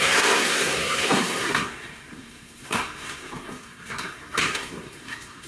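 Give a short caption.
Multimeter test leads being handled.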